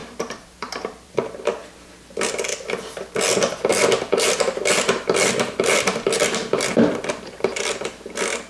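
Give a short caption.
Screwdriver and hands working the hard plastic chassis of a Saeco Talea Ring Plus espresso machine during a teardown: irregular clicks, taps and scrapes of the tool and parts, in busy flurries.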